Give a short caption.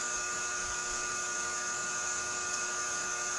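Steady electrical mains hum with a buzz of many overtones and a hiss, unchanging throughout.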